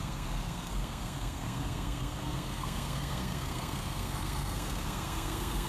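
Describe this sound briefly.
City street traffic: a steady rumble of car and motorcycle engines.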